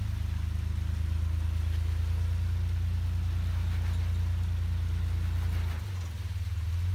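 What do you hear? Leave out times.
Lifted Jeep's engine running at low revs under light throttle as it crawls up a wet rock ledge.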